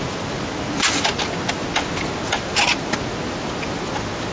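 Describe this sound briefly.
Watch hand-lifting levers clicking and scraping against each other and the clear plastic sheet over a Seiko 7T32 quartz chronograph's dial as the hands are levered off.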